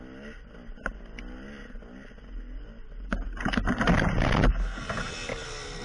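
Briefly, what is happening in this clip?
Off-road dirt bike engine revving up and down as it labours over rocks and roots, with knocks and scrapes of the bike on the trail.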